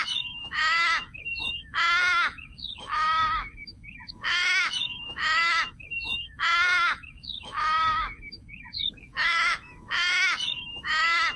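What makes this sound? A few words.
animal call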